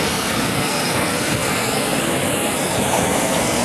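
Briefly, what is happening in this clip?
Ocean surf breaking and washing against the rocks, a steady rush.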